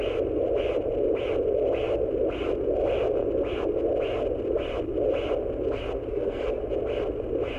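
Fetal heartbeat picked up by a handheld fetal doppler and played through its speaker: rhythmic whooshing pulses, about two and a half a second (about 150 beats per minute), over a steady hiss.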